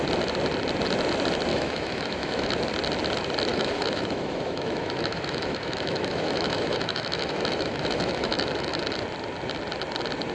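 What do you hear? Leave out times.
Motorcycle underway at road speed: the engine runs under a dense rush of wind noise on the bike-mounted camera.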